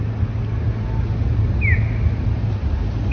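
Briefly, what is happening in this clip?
Street traffic running with a steady low rumble.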